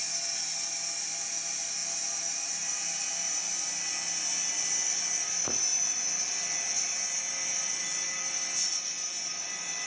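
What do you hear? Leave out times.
Trakmet bandsaw mill running, its band blade sawing through a jackfruit (kos) log: a steady, high-pitched mechanical hiss.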